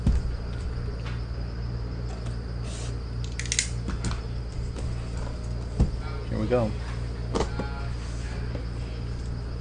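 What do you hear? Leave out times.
Scattered light clicks and knocks from a hard briefcase-style trading-card box being handled and turned over on a table, over a steady low hum.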